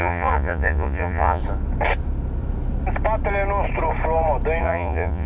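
People talking over the steady low drone of an SUV's engine and running gear, heard from inside the cabin while driving.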